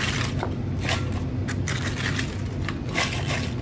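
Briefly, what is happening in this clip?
Food-prep handling sounds over a steady low hum.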